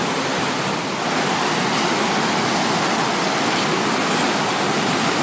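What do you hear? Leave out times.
Fast, flood-swollen river rushing and churning steadily.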